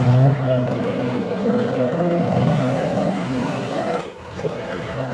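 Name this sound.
mower engine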